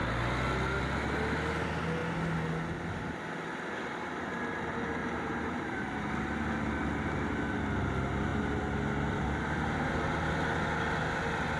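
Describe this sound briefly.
Kubota M6040SU tractor's four-cylinder diesel engine working under load as it pulls a rotary cultivator through deep mud and water.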